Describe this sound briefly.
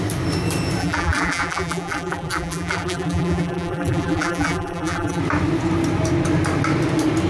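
Wire whisk beating egg and sugar in a bowl, its tines clicking quickly and unevenly against the sides.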